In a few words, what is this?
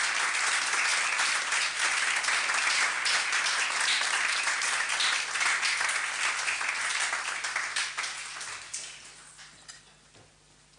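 applause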